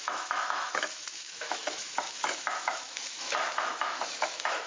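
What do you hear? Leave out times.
Diced onion and carrot sizzling in hot oil in a pan, with a wooden spatula stirring them and scraping and knocking against the pan bottom many times.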